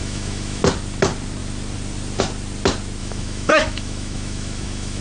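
Boxing-glove punches landing in three quick pairs of sharp slaps, followed in the second half by two short shouted calls in a man's voice as the referee starts a count over a boxer down on the ropes.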